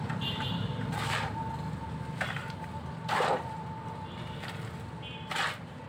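Short scrapes and knocks of a shovel and a metal mortar pan against wet cement and the ground, four in all, the loudest a little before three and a half seconds in, over a faint steady high hum.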